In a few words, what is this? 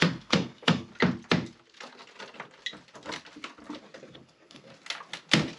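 hammer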